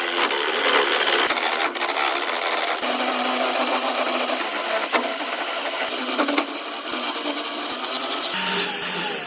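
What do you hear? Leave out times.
Wooden wheel blank spinning on a homemade drill-driven lathe while a hand chisel cuts into it, heard in short clips that change abruptly.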